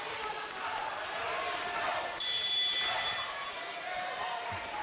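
Hall crowd noise with voices throughout. About two seconds in, a ring bell sounds once, a sudden high ringing lasting about a second, signalling the end of a three-minute round.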